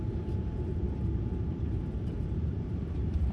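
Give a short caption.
Boeing 787-9 cabin noise during landing, heard from inside the cabin: a steady engine and airflow rumble with a thin whine.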